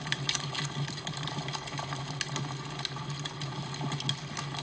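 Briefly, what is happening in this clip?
Crackling fire: frequent small pops and snaps over a steady hiss, with a low steady hum underneath.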